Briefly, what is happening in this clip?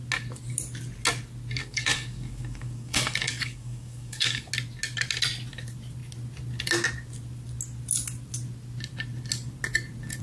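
LEGO plastic bricks and plates being handled and pressed together: irregular sharp clicks and light clatters.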